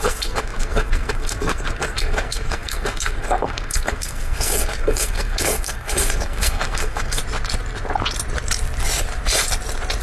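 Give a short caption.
Close-miked eating: biting and chewing soft, saucy skewered food, with many short wet clicks and smacks throughout, over a steady low hum.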